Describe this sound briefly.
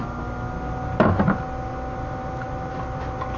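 Metal utensils knocking and clinking against a stainless steel pot.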